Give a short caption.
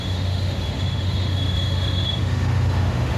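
Street traffic.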